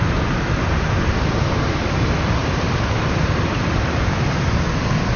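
Steady rushing of water released from a dam outlet into the river, an even noise with no breaks or changes.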